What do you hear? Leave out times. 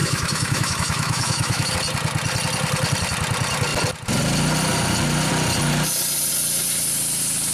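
Homemade portable sawmill: a Honda GX270 single-cylinder four-stroke engine drives a carbide-tipped circular saw blade ripping through a log, with a steady engine drone under a high-pitched cutting hiss.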